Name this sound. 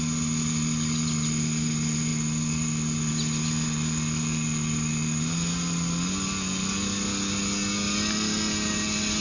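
model airplane engine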